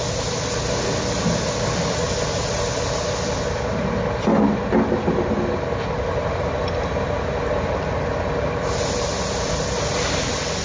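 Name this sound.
machinery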